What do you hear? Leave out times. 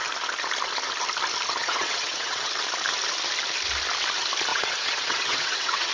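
Raw chicken pieces frying in hot ghee in an aluminium karahi.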